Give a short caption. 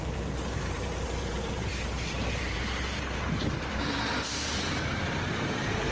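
A LiAZ 5292.67 city bus, with a Weichai WP7NG280E51 compressed-natural-gas engine, running at a stop with a steady low drone.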